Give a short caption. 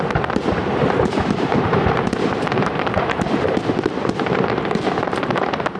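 Aerial fireworks, comets and shells bursting.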